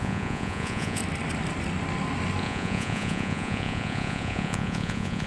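Steady low rumble of distant city traffic, with faint light clicks now and then.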